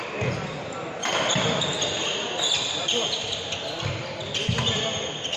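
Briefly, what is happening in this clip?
Badminton doubles rally on a wooden indoor court: rackets striking the shuttlecock with sharp clicks, shoes squeaking, and feet thudding on the floor at irregular moments throughout.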